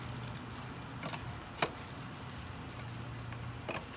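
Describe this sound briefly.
Four-way lug wrench clicking and clinking on the lug nuts as they are tightened by hand on a car wheel.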